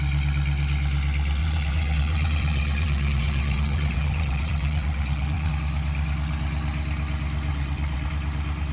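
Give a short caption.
A 1977 Ford pickup's engine (Explorer trim) idles steadily through its twin tailpipes, giving a deep, even hum.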